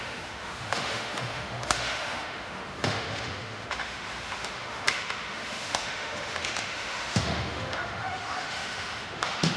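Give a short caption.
Ice hockey play in an indoor rink: repeated sharp knocks of sticks and puck against the ice and boards.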